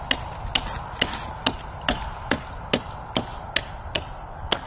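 Small axe chopping pond ice, striking around the edge of a round hole being cut for an ice swim: a steady run of sharp blows, a little over two a second.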